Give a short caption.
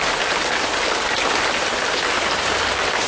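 Steady rain falling, with scattered drops pattering.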